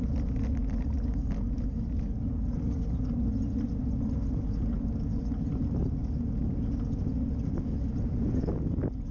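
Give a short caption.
Wind buffeting the microphone of a bike-mounted camera while cycling: a loud, steady low rumble, with faint scattered clicks and rattles from the bike and road.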